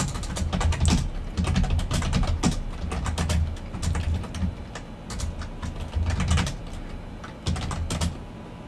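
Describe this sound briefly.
Fast typing on a computer keyboard: keys clicking in quick runs broken by short pauses.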